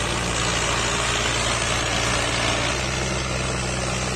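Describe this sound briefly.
Massey Ferguson 240 tractor's three-cylinder diesel engine running steadily while pulling a trolley heavily loaded with sugarcane.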